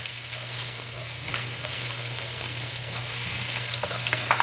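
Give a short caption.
A few sharp knocks of utensils on the pan and plate.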